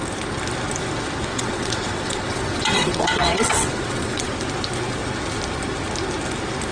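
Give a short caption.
Oil sizzling steadily in a frying pan under egg-coated grilled eggplants.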